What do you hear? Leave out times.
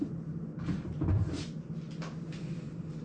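Scattered clicks, taps and knocks of drone parts and small tools being handled on a workbench.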